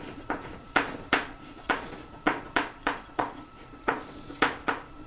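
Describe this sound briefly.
Chalk on a blackboard: a dozen or more short, sharp taps and strokes at uneven spacing as a word is written by hand.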